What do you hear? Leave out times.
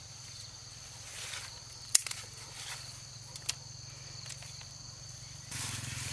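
Rustling and movement outdoors.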